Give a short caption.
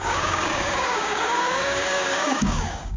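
Oregon CS300 battery-powered chainsaw cutting a log on a nearly flat battery.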